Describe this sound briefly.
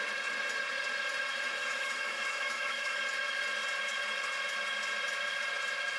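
Electric drive of a Pratt & Whitney deep-hole drilling machine running with a whine.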